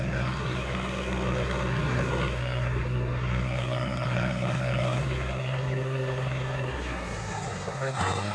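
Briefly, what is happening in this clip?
Tractor diesel engine held at steady high revs through a tall straight exhaust stack while the tractor spins in tight circles.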